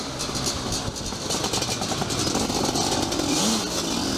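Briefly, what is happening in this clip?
Onboard sound of a sidecar motocross outfit racing: its engine revving up and falling back again and again as the throttle is worked, with heavy wind rush on the microphone and short knocks and rattles from the rough track.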